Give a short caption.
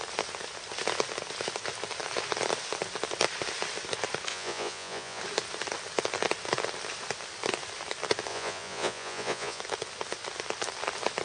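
Steady rain falling, with many sharp individual drop hits close by.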